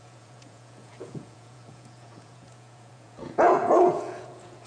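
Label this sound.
dog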